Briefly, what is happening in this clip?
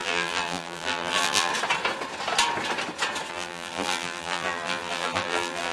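Wooden handcarts with large spoked wheels rolling over a dirt road, a dense, irregular rattle and clatter of wheels and loaded carts.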